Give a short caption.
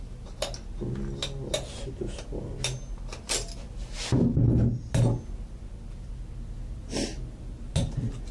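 Metal parts of a Hilti powder-actuated nail gun clicking and clinking as the piston and barrel are handled and fitted back into the tool. There are irregular sharp clicks, with a few heavier knocks and rubs.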